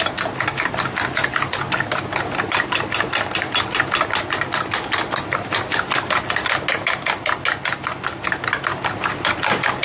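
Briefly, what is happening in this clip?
Steel spoon beating raw eggs in a bowl, clicking against the bowl's side in a fast, even run of strokes.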